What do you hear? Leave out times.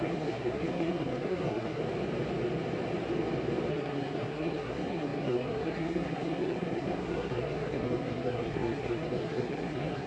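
A steady low hum with an even hiss, unchanging throughout.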